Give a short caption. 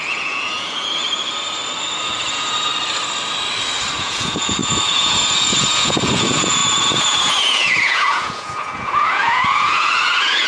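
Electric motor and gearing of a radio-controlled car whining, the pitch rising and falling over and over as the car speeds up and slows down.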